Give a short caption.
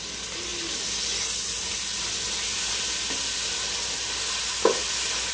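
Ginger-garlic paste sizzling in hot oil with browned onions in a pan.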